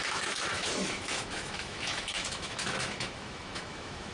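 Plastic snack packaging being handled, a quick run of sharp crinkles and crackles that stops about three seconds in.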